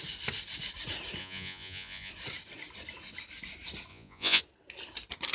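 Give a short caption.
A paper disc being torn and rubbed.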